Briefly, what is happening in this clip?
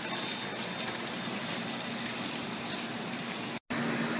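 Steady background hiss with a low steady hum.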